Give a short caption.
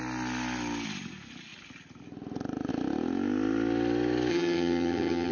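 Small single-cylinder go-kart engine with an open exhaust pipe, revving hard under load.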